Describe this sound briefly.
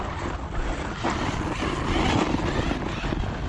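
Rlaarlo AM-D12 electric 4WD RC desert buggy driving on a dirt track: its motor rising and falling with the throttle, and its tyres on loose dirt and gravel.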